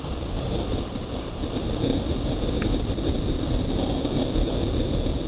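Thunderstorm: a continuous low rumble that grows a little louder about one and a half seconds in.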